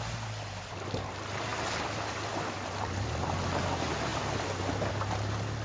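SUV driving through a shallow stream: the tyres churn and splash through running water over a steady low engine drone.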